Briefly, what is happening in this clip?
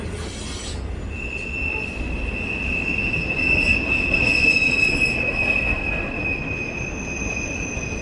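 Freight train cars rolling past with a steady low rumble of steel wheels on the rails.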